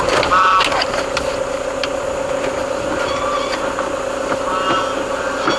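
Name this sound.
animal calls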